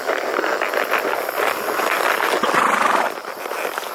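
Horse's hooves clopping on a paved road as it walks, a steady run of clicks, with a brief louder burst of noise about three seconds in.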